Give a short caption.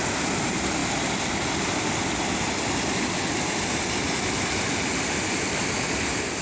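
Waterfall.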